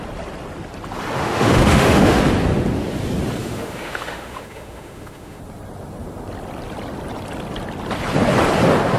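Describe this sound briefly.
Small waves washing in over a sandy beach and drawing back.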